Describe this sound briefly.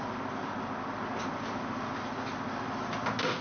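Bread dough being kneaded on a worktop.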